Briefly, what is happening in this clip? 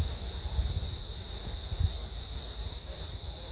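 Night insects, crickets, calling.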